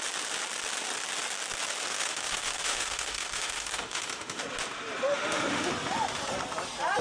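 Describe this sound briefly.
Cone-shaped ground fountain fireworks hissing steadily as they spray sparks.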